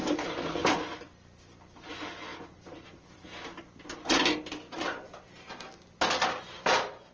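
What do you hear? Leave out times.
Two-burner Coleman propane stove's sheet-metal case being opened and handled: the latches, lid and wire grate clatter, knock and scrape in a run of rattles.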